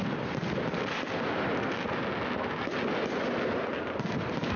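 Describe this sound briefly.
Fireworks going off in a dense, continuous run of overlapping bangs and crackles with no pause. The reports of several neighbouring riverside displays going off at once blend into one another.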